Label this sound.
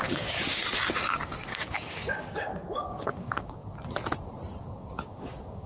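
dog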